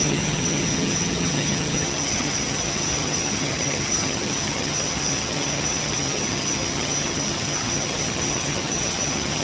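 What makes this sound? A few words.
insects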